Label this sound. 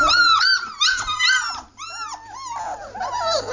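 puppy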